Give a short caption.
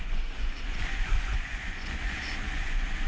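Wind buffeting the action camera's microphone, with the crunch and rattle of mountain-bike tyres rolling fast over a gravel track.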